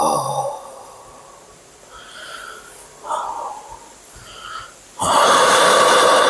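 A man's low groaning voice trailing off, then a few faint breaths, and a long, loud breath out starting about five seconds in.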